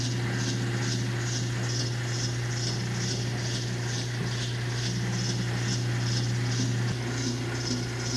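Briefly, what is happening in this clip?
Electric motor of a homemade cat-petting machine humming steadily.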